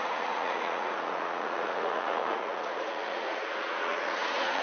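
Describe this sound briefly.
Road traffic passing close by.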